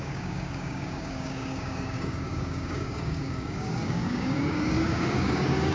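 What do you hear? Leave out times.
Diesel engine of a side-loader garbage truck running as it pulls away.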